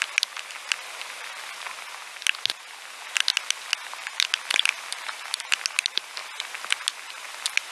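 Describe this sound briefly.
Raindrops striking the camera housing.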